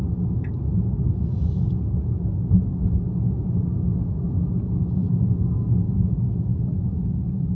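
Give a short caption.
Car driving on city roads: a steady low rumble of road and engine noise.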